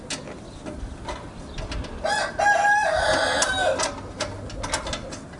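A rooster crowing once, about one and a half seconds in, one call of about two seconds, over scattered light clicks and knocks of metal parts being handled.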